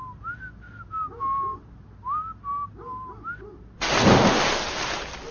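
A series of short whistled notes, some sliding up and some held level. About four seconds in comes a loud splash of a person falling into a swimming pool, dying away over a couple of seconds.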